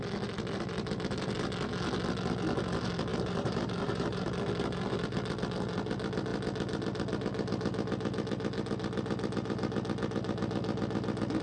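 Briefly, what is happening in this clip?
Top Fuel supertwin drag bike engine at high revs during a burnout.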